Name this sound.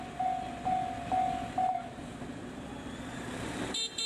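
level crossing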